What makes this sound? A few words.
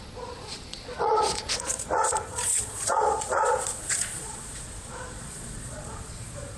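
puppy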